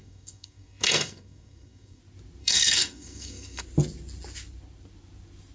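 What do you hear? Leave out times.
Small metal parts of a disassembled impact wrench being picked up and moved about on a bench.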